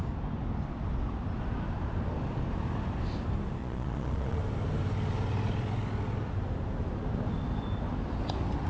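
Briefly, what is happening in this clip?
Steady road traffic, cars and buses driving over cobblestones with a continuous low rumble of tyres and engines.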